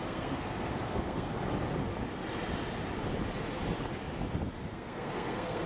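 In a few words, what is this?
jet engine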